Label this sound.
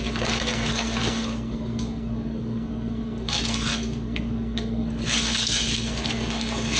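paper bag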